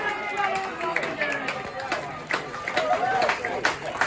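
Voices of players and spectators calling and shouting across an outdoor football pitch, with a few sharp knocks in between, the loudest near the end.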